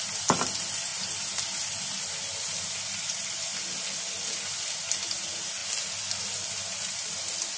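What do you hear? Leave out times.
Sliced onions, green chillies, garlic and curry leaves sizzling in hot oil in a non-stick kadai. The sizzle starts loud as they go into the oil and settles to a steady frying hiss, with two brief sharp clicks along the way.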